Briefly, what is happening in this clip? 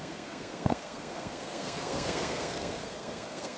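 Ocean surf breaking and washing up a sandy beach, with wind buffeting the microphone.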